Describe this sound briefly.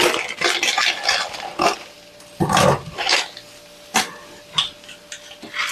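Instant ramen packets being torn open and the dry noodle blocks set into a pot: a plastic wrapper rustling with a run of short crackles, and a few dull knocks.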